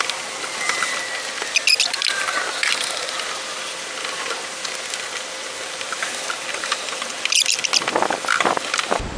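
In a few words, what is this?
windscreen seal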